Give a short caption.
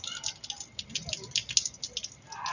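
Rainwater pouring from a roof spout and splattering, heard as steady irregular drips and splashes.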